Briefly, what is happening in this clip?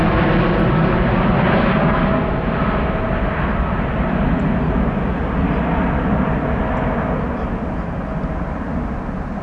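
Twin-engine widebody airliner climbing out overhead on departure.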